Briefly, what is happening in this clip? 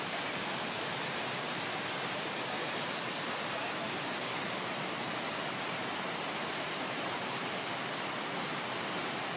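Cusarare Falls: a tall waterfall pouring onto rocks and into the pool below, making a steady, unbroken rush of water.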